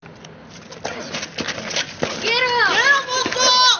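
A scuffle of scattered quick knocks and steps on pavement while a group beats someone. From about two and a half seconds in, several voices shout in long rising-and-falling cries.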